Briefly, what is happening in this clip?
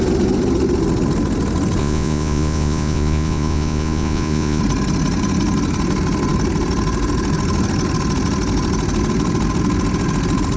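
Large-scale ride-on locomotive running along the track, heard from on board: a loud, steady rumble of running gear and wheels on rails with a faint steady whine.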